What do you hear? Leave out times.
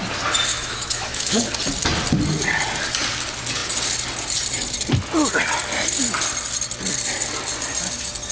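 Scuffling and clothing rustle as a man is held against a wall and tied up.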